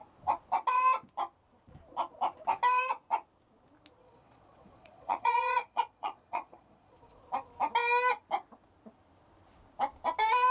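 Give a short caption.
Hens cackling loudly.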